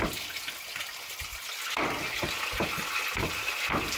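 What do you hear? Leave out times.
A large knife chopping civet meat on a wooden chopping board.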